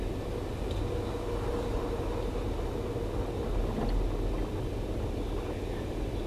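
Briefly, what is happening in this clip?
Steady low rumble and hiss of a large indoor soccer hall.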